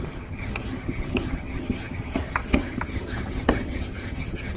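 Whiteboard eraser wiping a whiteboard clean: faint rubbing with scattered light ticks as the eraser sweeps across the board.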